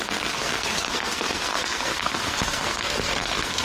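Rain falling on a tent, heard from inside it: a steady hiss dotted with many sharp, irregular taps of single drops hitting the fabric.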